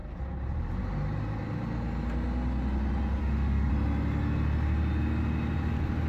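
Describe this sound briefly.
Scania N113DRB double-decker bus's 11-litre six-cylinder diesel, heard from inside the passenger saloon, running under way.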